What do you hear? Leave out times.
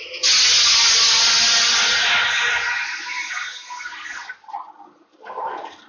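Homemade circular sawmill with a 52-inch, 32-tooth blade ripping a pine log: three loud cuts, each a rush of noise with a high ringing whine.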